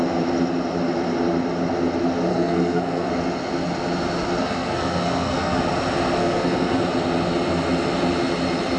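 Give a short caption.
Airbus A400M's four TP400 turboprop engines running steadily with eight-bladed propellers turning as the aircraft taxis on the sand: a continuous propeller drone with several held tones.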